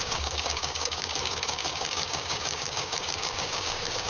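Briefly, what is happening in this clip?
Older mechanical (non-computerized) sewing machine running steadily while stitching fabric, with a fast, even ticking.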